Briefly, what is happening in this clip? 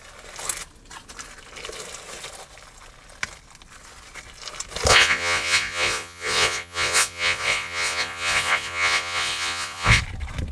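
Hands squeezing and kneading crunchy slime packed with foam beads, making a dense run of crackling, squishing clicks.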